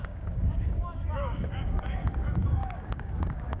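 Outdoor football practice background: faint distant voices calling out over a low steady rumble, with a few faint sharp knocks. A man's loud 'ooh' comes right at the end.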